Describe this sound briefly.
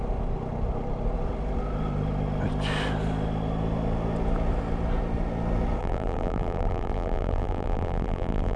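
Yamaha Tracer 9 GT's three-cylinder engine running at a steady road pace under wind rumble on the camera.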